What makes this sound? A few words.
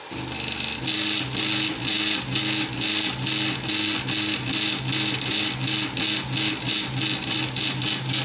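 3D printer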